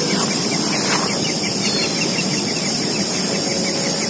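Insects, crickets or cicadas, droning steadily at a high pitch, joined about one and a half seconds in by a quick, even run of short chirps, about five a second.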